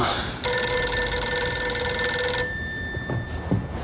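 A desk telephone's bell ringing once for about two seconds, then dying away, with a few faint knocks near the end.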